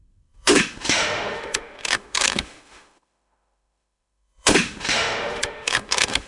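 Two unsuppressed shots from an Accuracy International AXMC bolt-action rifle in 7.62 mm/.308, one shortly after the start and the second about four seconds later. Each report rings out for a second or two and is followed by a quick run of sharp metallic clicks as the bolt is cycled.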